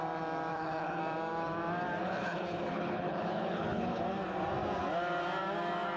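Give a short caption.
Several go-kart engines running at race speed together. Their pitch rises and falls over and over as the karts accelerate and ease off around the track.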